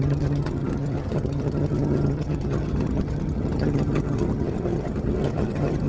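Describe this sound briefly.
Rally car engine heard from inside the cabin at speed on a snow stage. Its pitch climbs and drops again and again as the driver accelerates and changes gear.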